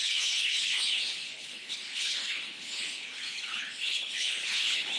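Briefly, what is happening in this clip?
A flock of birds at a hanging feeder chattering and squawking in a dense, continuous jumble of calls.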